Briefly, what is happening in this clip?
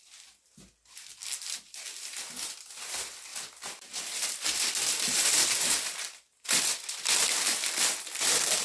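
Cellophane and tissue-paper wrapping crinkling as it is gathered and scrunched around the stems of a hand-tied flower bouquet.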